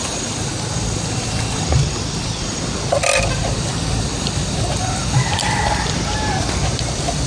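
A chicken's short, sharp squawk about three seconds in, over faint background with a few light clicks.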